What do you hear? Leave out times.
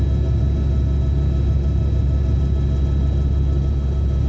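Loud, steady drone of an aircraft engine, a deep low rumble with a few steady hum tones above it, unchanging throughout.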